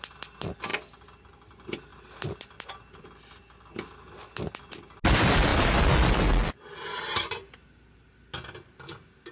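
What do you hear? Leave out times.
Water poured from an enamel mug into a small camping pot on a camper van's gas stove, among clinks and clicks of mugs and cookware.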